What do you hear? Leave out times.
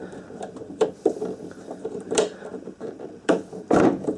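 Hand screwdriver turning a screw into the plastic mounting on an electric lawnmower's capacitor motor, with irregular clicks and knocks of the tool and parts being handled.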